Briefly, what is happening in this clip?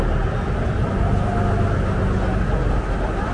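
Saen Saep canal express boat's engine running steadily under way, a loud, even low rumble.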